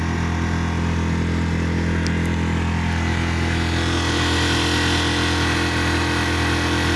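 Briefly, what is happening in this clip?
Mercury 3.5 hp outboard motor running at a steady, unchanging pitch under way.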